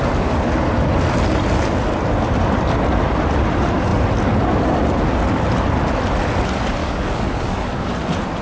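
Wind buffeting the microphone over the steady wash of waves on open water, with a low rumble and no clear engine note.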